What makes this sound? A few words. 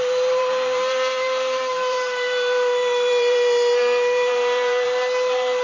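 router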